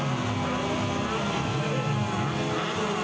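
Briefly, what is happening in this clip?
Race car engines running hard, several at once, their pitch rising and falling over one another as they rev and change gear.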